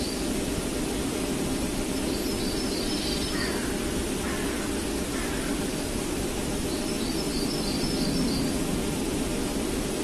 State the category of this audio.
Soundscapes > Nature